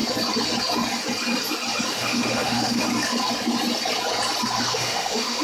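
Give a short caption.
Cloth polishing rag rubbing over a solid-body electric guitar's finish, a faint steady swishing.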